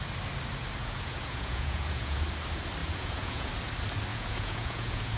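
Steady rain falling on grass and a concrete walk: a continuous, even hiss with a low rumble underneath.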